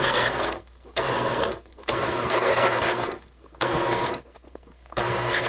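Sped-up (10x) sound of a Grizzly wood lathe turning down a nylon washer, the tool cutting the nylon in five short bursts of mechanical chatter separated by brief gaps, over a faint low hum.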